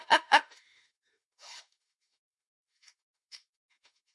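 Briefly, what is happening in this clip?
Packaging being handled on a table.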